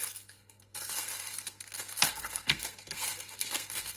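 Aluminium foil packets crinkling as they are handled and set down on a perforated metal pizza tray, with a few knocks, the loudest about halfway through.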